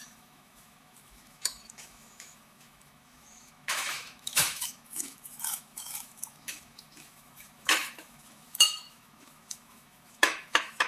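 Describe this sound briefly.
Metal spoon clinking and scraping on a ceramic plate in short clusters of sharp clicks, mixed with close-up chewing and crunching of food. A faint steady hum runs underneath.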